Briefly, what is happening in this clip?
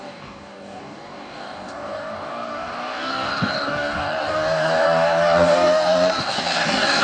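Two-stroke motorized bicycle engine with a tuned expansion-chamber pipe, running hard as the bike approaches.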